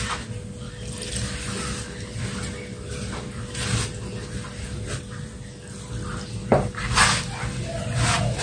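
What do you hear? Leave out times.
A hand mixing and kneading rice flour with coconut milk in a plastic bowl: scattered soft clicks and squelches as the dough turns into batter.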